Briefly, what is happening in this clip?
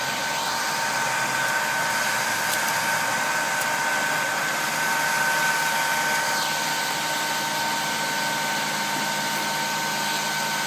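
The hot-air blower of a Bird 8888 BGA rework station runs with a steady whine and rushing air.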